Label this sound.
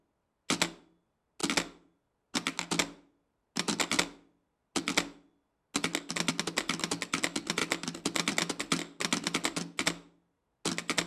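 telegraph key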